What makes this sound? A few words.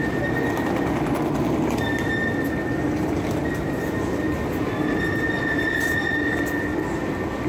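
train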